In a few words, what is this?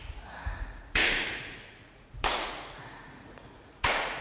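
crack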